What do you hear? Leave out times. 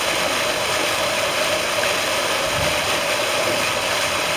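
Pond fountain jet splashing steadily down onto the water: an even, unbroken rush of falling water.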